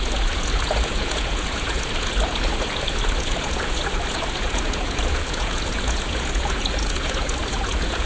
Forest Stream between Mekhanizatorov Settlement and Akhtyrka vilage, Moscow region. 11 Oct. 2021